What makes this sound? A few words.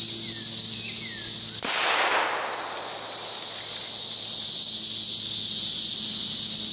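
rifle shots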